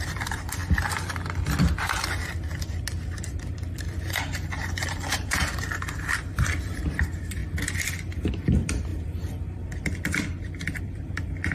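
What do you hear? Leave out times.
Irregular small clicks and taps of hands and a Phillips screwdriver working on the plastic display housing of an electric scooter's handlebar, as wire connectors are unplugged and the LCD panel is freed.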